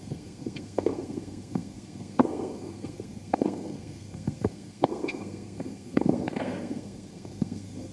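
Tennis rally: a ball struck back and forth by rackets, one sharp echoing hit about every second and a quarter, about seven in all.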